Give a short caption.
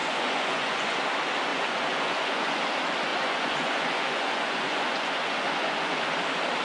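Steady, even rush of a creek's running water.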